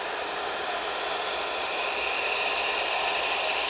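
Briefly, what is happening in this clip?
Boeing 757-200's two turbofan engines running as the freighter rolls slowly onto the runway: a loud, steady jet noise with a high whine.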